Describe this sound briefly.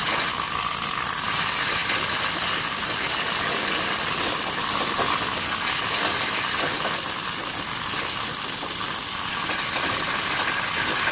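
Pneumatic chipping tool hammering rust off a ship's metal gangway: a loud, steady, rapid rattle of blows on metal.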